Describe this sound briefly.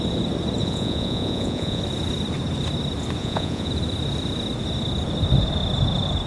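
Crickets chirping in a steady, high, finely pulsing trill.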